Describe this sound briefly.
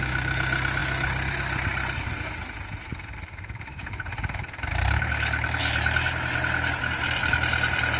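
Mahindra 475 DI Sarpanch tractor's four-cylinder diesel engine running steadily under load while pulling a plough. Its engine note holds level.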